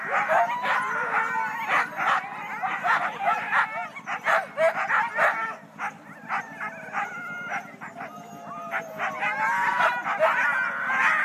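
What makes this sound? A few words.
dogs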